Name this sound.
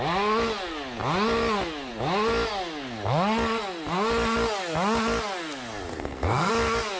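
chainsaw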